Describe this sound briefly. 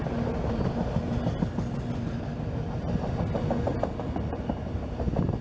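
Freight train of autorack cars rolling past close by: a steady low rumble with wheels clicking over rail joints.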